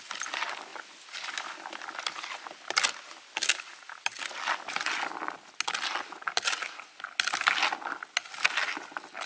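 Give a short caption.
Metal spoon tossing a chopped vegetable salad of cucumber, tomato, onion and long beans in a plastic bowl.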